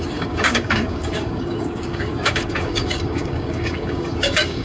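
Cat eating treats from a hand: faint scattered clicks of chewing and crunching over a low steady hum.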